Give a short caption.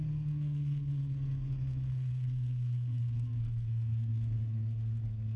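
2013 Kawasaki ZX-6R inline-four sport-bike engine heard from onboard.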